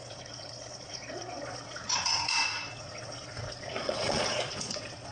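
Aluminium pot lid lifted off a simmering mutton curry and set down with a metallic clink about two seconds in, then a ladle stirring wetly through the thick, reduced gravy in the aluminium pot.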